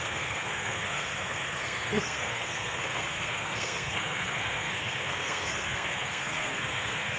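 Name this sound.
insects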